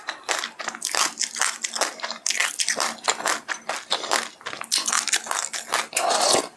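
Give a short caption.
Ice being bitten and chewed in rapid, crisp crunches.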